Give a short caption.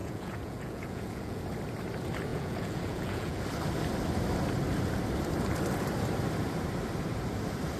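Ocean surf breaking and washing up the beach, swelling and easing in waves, with wind buffeting the microphone.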